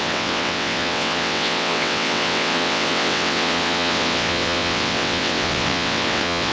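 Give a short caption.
Creek water running over a rocky riffle: a steady, even rushing.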